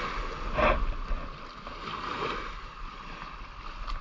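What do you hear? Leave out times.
Water and wind noise at the shore.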